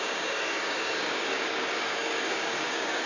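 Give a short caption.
Handheld TOP GUN heat gun blowing hot air in a steady rush.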